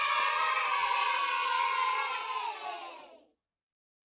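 A group of children cheering together in one long shout, the pitch sagging slowly, cutting off suddenly after about three and a half seconds.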